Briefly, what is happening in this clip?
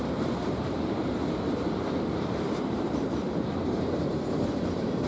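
Freight cars rolling past at close range.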